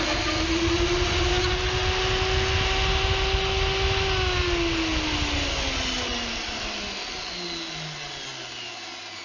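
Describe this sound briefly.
Jancy magnetic drill's motor running under load as a taper-shank twist drill bores through thick steel plate.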